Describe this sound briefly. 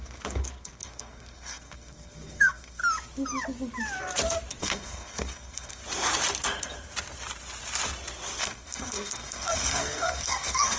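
Boxer puppies whimpering, short high whines that slide down in pitch, a few times over scattered rustles and clicks in the crate.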